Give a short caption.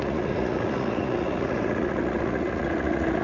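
Aprilia SR 50 Motard scooter's small air-cooled two-stroke engine.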